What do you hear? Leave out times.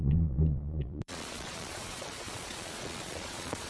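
Heavy rain pouring down steadily.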